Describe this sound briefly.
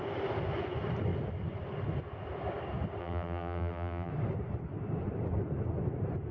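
A British Airways Boeing 747-400's four Rolls-Royce RB211 turbofan engines on landing approach.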